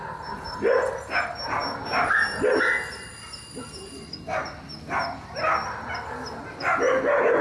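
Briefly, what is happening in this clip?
A dog barking and yipping repeatedly in bursts of short, high calls, with brief pauses between the bursts.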